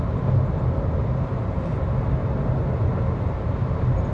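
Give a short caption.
Steady road noise inside the cabin of a Honda Civic cruising on the highway: a continuous low tyre-and-engine rumble.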